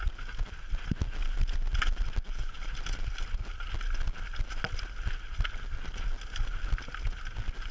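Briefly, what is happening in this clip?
Mountain bike riding fast down a rough forest dirt trail: heavy wind rumble on the camera microphone over steady tyre noise, with sharp knocks and rattles now and then as the bike hits stones and roots.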